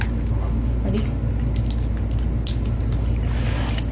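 Scattered small plastic clicks and rattles of Lego parts being handled and fitted together, with one sharper click about two-thirds of the way through.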